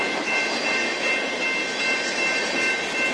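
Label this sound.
freight train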